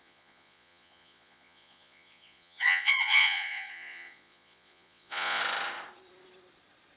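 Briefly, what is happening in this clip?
Great spotted woodpecker drumming on a metal roof to proclaim its territory.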